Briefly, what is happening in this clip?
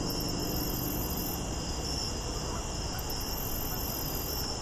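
Scattered metallic clinks and knocks from handling and taking apart the rusty steel parts of an antique hand food press, over a steady high-pitched background drone.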